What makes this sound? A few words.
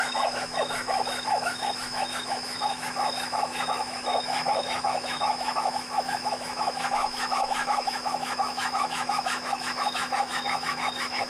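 file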